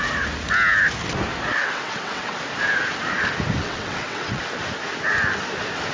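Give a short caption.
Crows cawing: a series of short harsh calls.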